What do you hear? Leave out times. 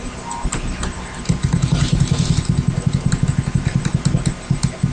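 Computer keyboard typing.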